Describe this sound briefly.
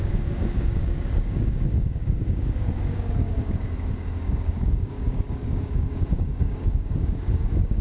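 Motorcycle riding along, heard from a camera mounted on the bike: heavy wind rush buffeting the microphone, with the engine's note running faintly underneath and shifting a little in pitch.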